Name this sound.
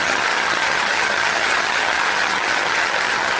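crowd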